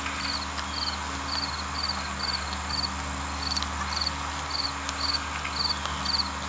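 A cricket chirping steadily, short high chirps about twice a second, over a faint steady low hum.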